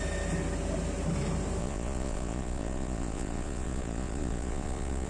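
Heavy diesel engine running steadily with a low hum. A faint high whine over it stops about two and a half seconds in.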